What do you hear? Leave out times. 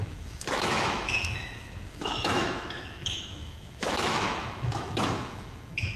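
Squash ball being struck back and forth in a rally.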